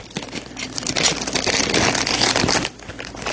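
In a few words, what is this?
plastic bag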